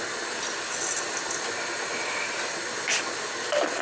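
Black peppercorns being dropped into glass jars: a few sharp ticks of hard little grains and glass about three seconds in, over a steady faint hiss.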